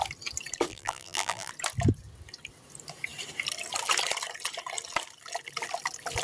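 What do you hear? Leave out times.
Wet sand squeezed and crumbled by hand in a tub of muddy water: squelching, dripping and splashing.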